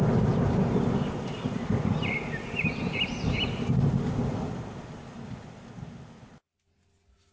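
Rumbling thunder with rain, starting suddenly and fading away until it stops about six and a half seconds in. A few brief high chirps sound over it about two and a half to three and a half seconds in.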